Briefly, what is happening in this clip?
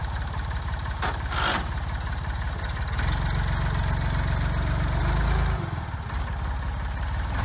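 Massey Ferguson 30B tractor-loader-backhoe engine running.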